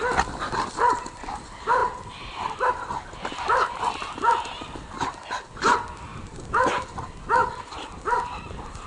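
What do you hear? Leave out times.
Two retrievers, a curly coated retriever–labrador cross and a Murray River curly coated retriever, playing rough.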